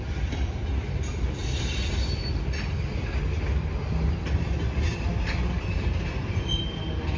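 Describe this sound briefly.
Freight train of boxcars rolling past on the rails: a steady rumble of steel wheels on track.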